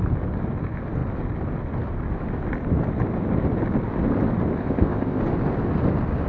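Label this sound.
wind noise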